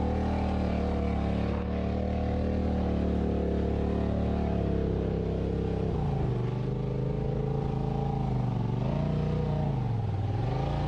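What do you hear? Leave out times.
Off-road vehicle engine running under throttle over rough ground.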